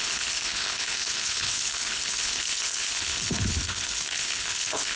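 Sliced onion and carrot sizzling steadily in hot oil in a cast-iron skillet over a charcoal grill, with many small crackles and pops.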